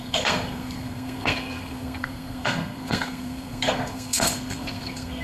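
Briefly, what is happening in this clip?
Irregular sharp knocks and clicks, about nine of them, from hand tools at work on miniature railway track, over a steady faint hum.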